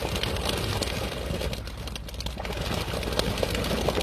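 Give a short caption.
River water sloshing and splashing around a wading angler's legs and a large fish he is holding. The noise swells and fades over the span, with faint indistinct voices at times.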